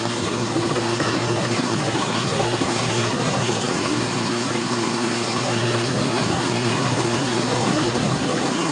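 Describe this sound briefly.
Single-engine propeller plane's engine droning steadily in flight.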